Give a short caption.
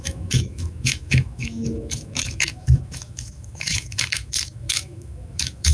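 Seasoned bacon and chopped green bell pepper being mixed and spread out by hand on parchment paper in a glass baking dish: irregular crinkling and crackling of the paper with a few soft knocks.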